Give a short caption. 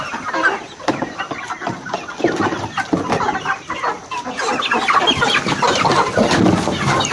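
A large flock of Grampriya chickens clucking and calling all at once, many short overlapping calls.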